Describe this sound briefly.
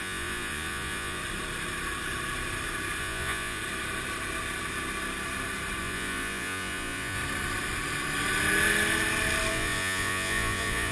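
Motorcycle engine heard from the bike itself while riding slowly, with a steady rush of noise.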